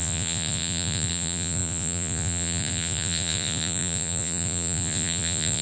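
Steady, high-pitched drone of an insect chorus, with faint scattered ticks and a low background rumble.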